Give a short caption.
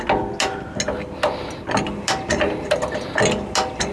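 High-lift jack being pumped.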